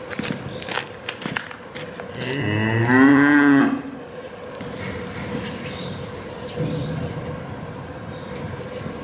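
A cow mooing once: one long call about two and a half seconds in, rising and then falling in pitch, over a faint steady hum. A few light knocks come before it.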